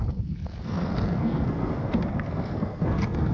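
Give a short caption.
Wind rumbling on the microphone of a camera at the surface of a choppy sea, with seawater splashing and sloshing close around it.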